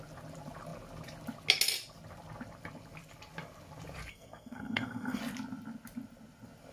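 Chicken curry in coconut milk simmering and bubbling in a frying pan. There is a sharp metal clatter of utensil on pan about one and a half seconds in, then a wooden spatula stirring and scraping through the thick sauce.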